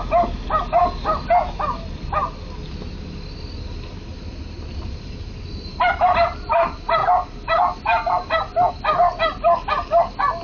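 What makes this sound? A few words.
dog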